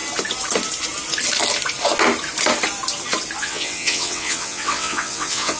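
Boiled egg and crushed eggshell being mashed and stirred in a stainless steel bowl: irregular wet squishing and scraping with scattered clicks, the sharpest about two seconds in.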